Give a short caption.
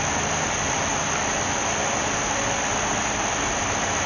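A steady, even hiss with a constant high-pitched whine over it, unchanging throughout.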